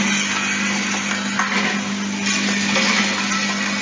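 Automatic hook attachment welding machine for wire hangers running: a steady hum under a continuous mechanical rattle, with a sharp metallic click about one and a half seconds in and another near the end.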